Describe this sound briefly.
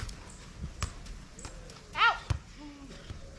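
A volleyball rally.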